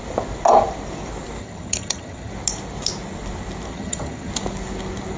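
Small white plastic wiring-harness connectors being handled and fitted together: one louder snap or knock about half a second in, then about six short, sharp plastic clicks spread over the next few seconds.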